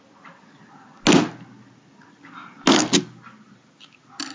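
Two heavy thuds about a second and a half apart as a broken iPod is struck hard against a wooden surface, each blow with a short ring after it.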